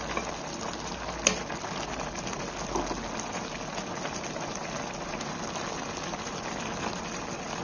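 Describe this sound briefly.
Fish and bamboo-shoot stew boiling in a metal pot: a steady bubbling hiss.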